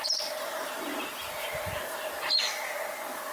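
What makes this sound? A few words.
wagtail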